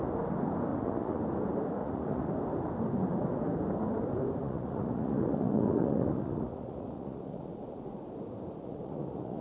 Sound effects > Vehicles
F22 Fighter Jet Flyover
F22 flyover recorded at the air force academy.
fighter-jet, plane, F22, aviation, jet, flying, aircraft, aeroplane, Air-force, flyover, fighter, airplane, military